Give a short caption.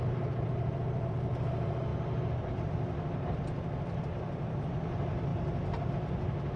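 Kenworth W900L semi truck's diesel engine running steadily while driving.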